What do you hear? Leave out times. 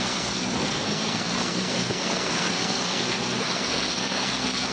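Small motorboat's engine running steadily with a low hum, over a constant rush of water along the hull.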